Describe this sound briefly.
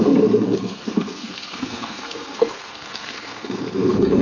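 Boiled cabbage and its hot cooking water being poured from a pot into a plastic colander in a stainless steel sink. The water gushes and splashes in three surges.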